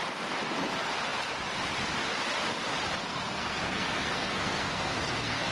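Steady hiss of car tyres on wet asphalt as traffic drives past close by.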